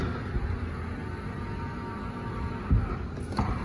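Power-folding side mirror motor on a 2017 GMC Sierra running faintly as the mirror folds in, heard from inside the cab, with a thump about three seconds in and a click shortly after.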